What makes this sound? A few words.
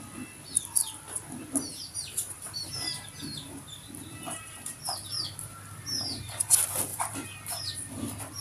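bird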